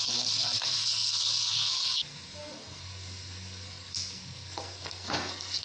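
A pan of vegetables and seafood sizzling on a hob with a steady hiss and a voice briefly over it; the hiss cuts off abruptly about two seconds in. After that, a low hum and several sharp plastic clicks as a hand works the lid of a white electric rice cooker.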